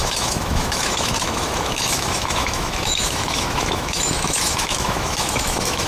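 Footsteps on a steep dirt trail covered in dry leaves and loose stones: irregular crunches and scuffs, one every fraction of a second.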